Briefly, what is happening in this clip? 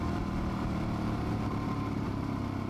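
Suzuki DR-Z400's single-cylinder four-stroke engine running while the motorcycle is ridden.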